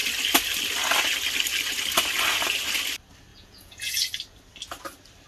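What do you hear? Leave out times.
Steady stream of water gushing from a pipe and splashing into a large metal pot.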